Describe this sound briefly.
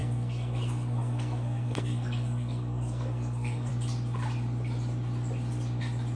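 Aquarium filter running: a steady low hum with water trickling and dripping.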